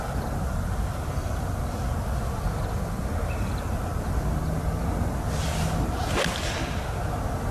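Golf shot with an 8-iron: a short swish of the club on the downswing, then one sharp click as the iron strikes the ball, about six seconds in.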